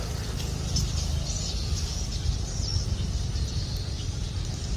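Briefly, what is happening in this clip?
Many swiftlets twittering in a flock, a dense run of short high-pitched chirps over a steady low rumble.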